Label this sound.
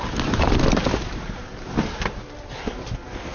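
airsoft pistol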